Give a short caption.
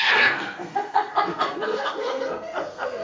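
Young children's voices while playing: calling out and laughing.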